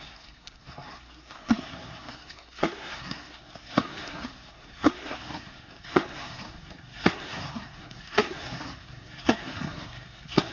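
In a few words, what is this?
water splash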